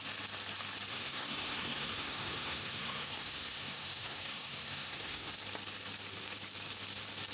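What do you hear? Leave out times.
Steak frying in foaming butter with garlic cloves in a cast-iron skillet, basted with a spoon: a steady sizzle over a low hum.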